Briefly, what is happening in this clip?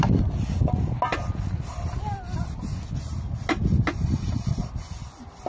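Gusty wind buffeting the microphone, with scattered clicks and knocks.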